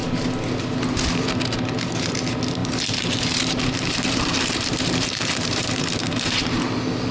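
Small plastic parts bag crinkling and rustling for about four seconds midway, as the replacement carburetor gasket is taken out of it, over a steady low hum.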